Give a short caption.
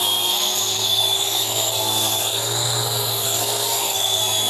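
Electric random-orbit sander running flat out in its turbo mode, its 80-grit mesh abrasive stripping stain and hard wax oil from an oak tabletop back to bare wood; a steady motor whine.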